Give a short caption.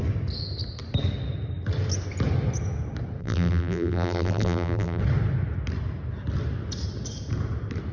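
Basketball dribbled on a hardwood gym floor, with repeated sharp bounces, sneakers shuffling, and short high squeaks of shoe soles on the boards, all echoing in the hall.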